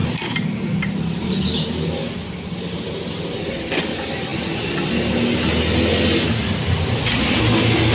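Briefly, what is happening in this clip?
Several light metallic clinks as a bearing and its hub are handled and set against the steel jaws of a bench vise.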